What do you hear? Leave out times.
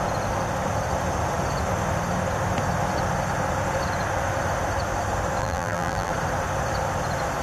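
Steady outdoor background noise, a low rumble and even hiss.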